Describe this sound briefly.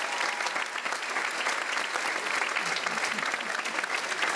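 Arena audience applauding steadily, with a few high shouts from the crowd rising above it now and then.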